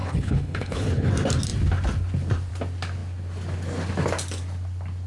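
Scattered soft knocks and rustling of a camera backpack and gear being reached for and handled, over a steady low hum.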